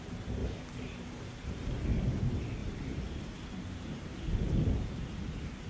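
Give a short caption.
Steady rain with low rolling thunder.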